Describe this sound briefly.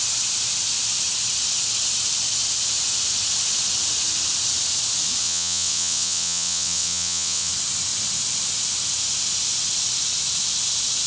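A steady, high-pitched outdoor hiss that holds even throughout, with no distinct events.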